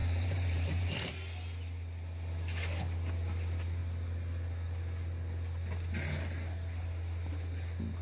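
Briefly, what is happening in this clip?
An engine runs steadily with a low, even hum, and a few brief scraping noises come and go over it.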